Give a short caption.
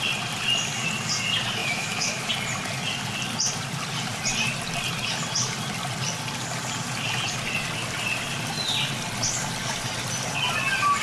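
Shallow muddy water sloshing and trickling as hands grope through it for fish, with short high chirps scattered throughout.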